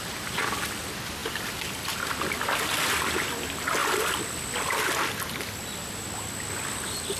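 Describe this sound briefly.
Water splashing and dripping, with wet material rustling, as a carp retaining sling is handled in the lake margin and lifted out.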